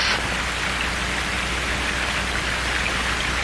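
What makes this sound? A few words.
rain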